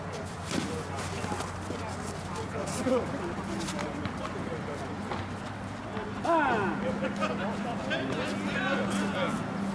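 A single sharp crack of a slowpitch softball bat hitting the ball about half a second in, followed by distant players shouting and calling across the field, louder from about six and a half seconds in.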